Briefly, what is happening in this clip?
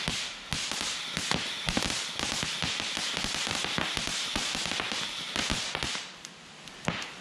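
Ground fountain firework burning.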